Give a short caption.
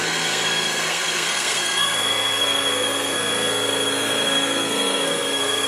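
Cordless drill running at speed, drilling into the metal floor pan of a van from underneath: a steady high whine.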